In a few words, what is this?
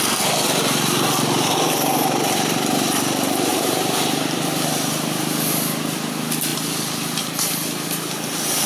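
vehicle engine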